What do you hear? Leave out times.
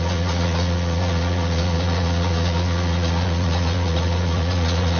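CAT 259D3 compact track loader's diesel engine running steadily under load while its hydraulic power rake drum churns and grinds through the gravel.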